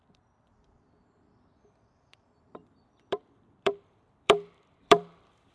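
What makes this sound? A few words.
axe splitting log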